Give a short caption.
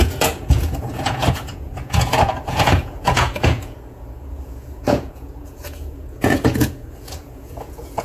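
Irregular clicks, taps and knocks of a Monster Blaster Black speaker's plastic end cap and housing as they are pried with a screwdriver and handled during disassembly, with a few louder knocks among them.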